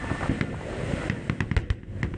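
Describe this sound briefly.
Aerial fireworks display.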